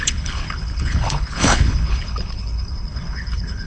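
An insect keeps up a steady high-pitched trill, joined by a few sharp clicks and knocks, the loudest about a second in.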